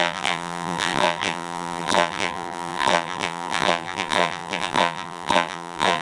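Glock 19 replica BB pistol firing about ten sharp shots in quick succession, one every half second to one second.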